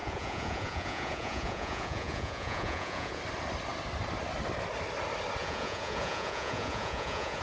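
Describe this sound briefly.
Large waterfall plunging off a sea cliff into the sea: a steady, continuous rush of falling water and churning surf.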